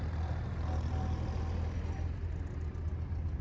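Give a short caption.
Vintage tractor engines running at low speed as the tractors drive slowly past, a steady low rumble.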